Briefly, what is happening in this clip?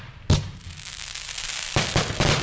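Aerial fireworks bursting.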